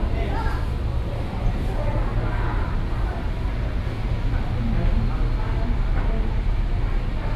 福安市場, Taichung City - in the Market
walking in the Public retail market, Binaural recordings, Sony PCM D100+ Soundman OKM II
Xitun District, Taichung City, Taiwan, 24 September 2017, 10:15